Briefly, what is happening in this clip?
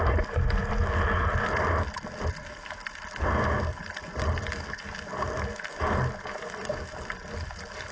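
Underwater sound from a camera held just below the surface: muffled gurgling and bubbling of moving water.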